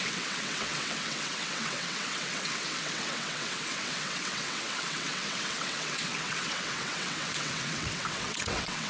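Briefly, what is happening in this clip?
Steady outdoor hiss with a few faint clicks.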